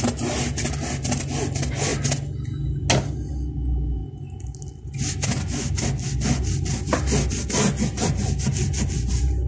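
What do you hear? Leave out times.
Wet gesso being brushed across a board in quick back-and-forth strokes, a steady scratchy rubbing.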